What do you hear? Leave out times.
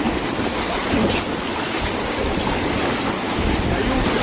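Whitewater rapids churning around an inflatable raft: a loud, steady rush of turbulent water.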